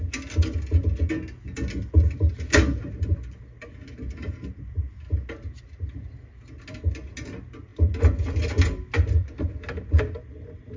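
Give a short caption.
Handling noise from fitting plastic lamp-holder sockets and their wires into a sheet-metal fluorescent fixture channel. Irregular clicks, taps and light rattles come throughout, with a few dull thumps where the metal housing is knocked against the wooden bench.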